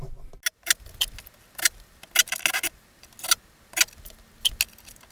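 Irregular light clicks and taps, about ten over five seconds, of fabric-wall track and its pins being adjusted by hand on a plywood sample board.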